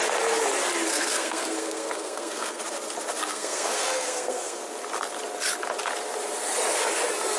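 Gloved hands scraping and patting wet concrete as it is spread over wire mesh, with irregular scrapes and small clicks. A distant engine hums in the background, dropping in pitch about half a second in.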